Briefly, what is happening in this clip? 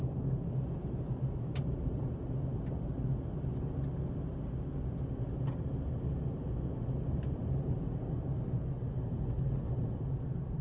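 Isuzu MU-X SUV driving along a gravel dirt road, heard from inside the cabin: a steady low rumble of engine and tyres on gravel, with a few faint sharp clicks scattered through.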